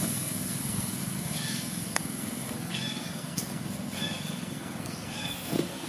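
Newborn macaque giving several short, high-pitched squeals a second or so apart while its mother pins and handles it, over a steady low engine hum in the background.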